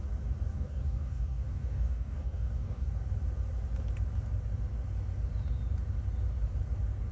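Diesel locomotives of a loaded coal train giving a low, steady rumble.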